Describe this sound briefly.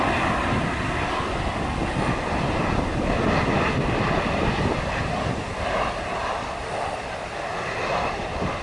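Jet engines of a Boeing 737-800 airliner on final approach with its gear down: a steady rushing drone with a faint high whine, easing slightly in level. Wind buffets the microphone underneath.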